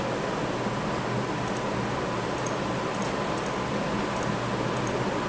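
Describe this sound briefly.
Computer mouse clicking.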